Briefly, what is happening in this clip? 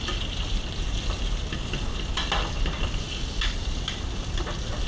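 Food sizzling steadily in a hot pan, with a few sharp taps and clicks of a utensil against the pan.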